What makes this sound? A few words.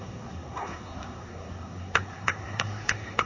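clapping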